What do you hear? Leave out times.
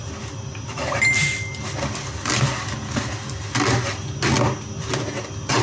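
Metal spoon scraping and tapping against a stainless wire-mesh strainer while pressing sticky aloe vera gel through it, in several short scrapes at uneven intervals.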